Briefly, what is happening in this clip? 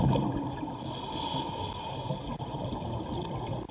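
Scuba diver breathing through a regulator underwater.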